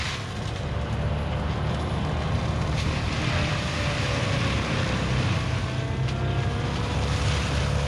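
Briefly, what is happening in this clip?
Diesel engine of a Kubota SVL95 compact track loader running hard, driving a Promac HSM60 drum mulcher as it grinds through brush and deadfall.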